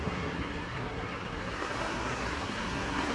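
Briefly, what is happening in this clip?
Small ocean waves washing and splashing against the rocks of a jetty.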